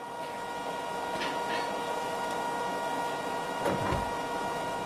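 Steady mechanical hum with a hiss underneath it, holding several fixed tones, and a short low thud about four seconds in.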